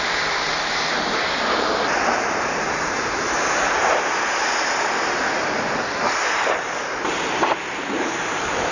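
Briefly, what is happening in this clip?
Pressure washer jet spraying water onto a pickup truck's body panels: a steady hiss of spray whose tone shifts as the jet moves across the surfaces.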